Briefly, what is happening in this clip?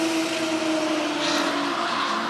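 Drift cars sliding through a corner in tandem: engines revving hard, their notes climbing and falling again and again as the throttle is worked, over the steady squeal of spinning tyres.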